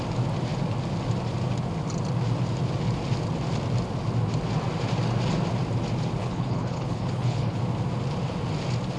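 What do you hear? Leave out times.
Steady road and engine drone of a small Ford Fiesta hatchback driving along, heard from inside the cabin: an even low rumble with no distinct events.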